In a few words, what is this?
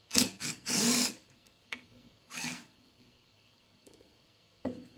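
power driver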